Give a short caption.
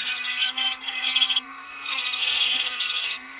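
Handheld rotary tool with a thin cut-off disc cutting into the plastic housing of a cordless vacuum cleaner.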